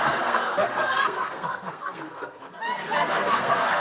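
People laughing, mixed with a man's voice; the laughter drops away for a moment past the middle, then starts up again.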